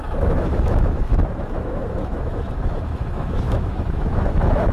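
Wind buffeting the microphone in a heavy, uneven low rumble, with choppy sea water underneath.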